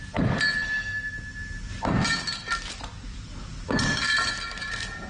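Heavy steel pry bar striking the steel track and chain of a CAT D10R dozer: three sharp metallic clanks roughly two seconds apart, each ringing briefly.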